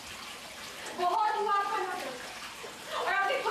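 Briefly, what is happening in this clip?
Steady rushing background noise with faint voices.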